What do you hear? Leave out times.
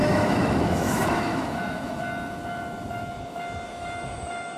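Kintetsu 9020/9820-series electric train accelerating away from the platform: wheel rumble on the rails with a faint rising motor whine.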